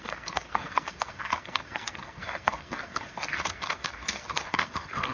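Horse's hooves clip-clopping on a gravel track in an irregular run of sharp hoofbeats.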